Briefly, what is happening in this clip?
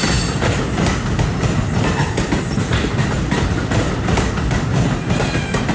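New Jersey Transit MultiLevel bilevel commuter coaches passing close by: a steady rumble with wheels clicking over rail joints and a few short wheel squeals.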